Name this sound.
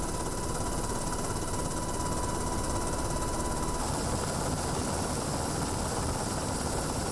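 aircraft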